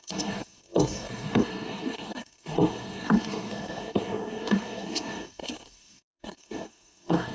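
Scattered sharp knocks and clicks, about half a dozen, over a faint room background that cuts in and out to dead silence, as a video call's noise suppression does; near the end a steady tone holds for about a second and a half.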